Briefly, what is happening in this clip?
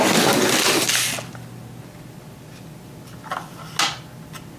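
Hard plastic parts of a toy chocolate-coin making machine being handled.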